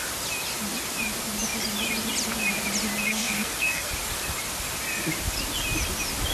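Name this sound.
birds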